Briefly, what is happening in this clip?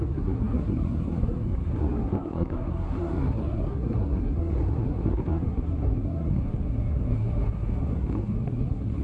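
Motorcycle engine running at low speed with wind on the microphone, rising briefly a few times as the throttle is opened.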